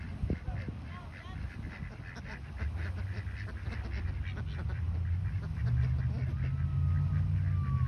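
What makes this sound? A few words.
duck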